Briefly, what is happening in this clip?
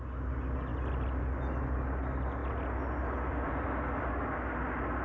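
1955 Sunbeam 90 Mark III drophead coupé's two-and-a-quarter-litre four-cylinder engine running steadily with road noise as the car drives along.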